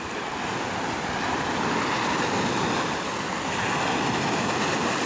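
Small sea waves breaking and washing up a sandy beach, the surf swelling and easing twice: once about one and a half seconds in and again around four seconds in.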